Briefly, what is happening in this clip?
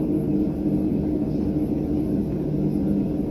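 Steady low background hum with a few unchanging low tones, from a machine running in the room, and a couple of faint ticks.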